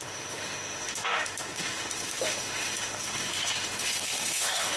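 Pine nuts frying in a spoonful of oil in a frying pan, with faint sizzling and a few light scrapes and clicks of the stirring, the clearest about a second in.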